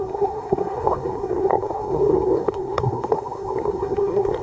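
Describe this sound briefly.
Underwater sound as picked up by a camera below the surface: a steady, muffled drone with scattered sharp clicks and crackles.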